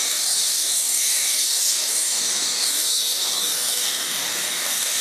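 High-speed slitting machine running, unwinding BOPP adhesive tape and rewinding it onto narrow rolls: a steady, loud, high hiss at an even level.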